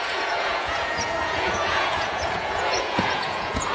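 Arena crowd noise with a basketball bouncing on the hardwood court, a couple of dribble thuds near the end.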